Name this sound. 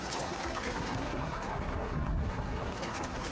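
wind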